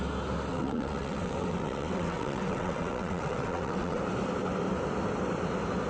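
Crawler excavator's diesel engine running steadily under load as it pushes a vibratory roller compactor uphill with its bucket. A brief louder sound about half a second in.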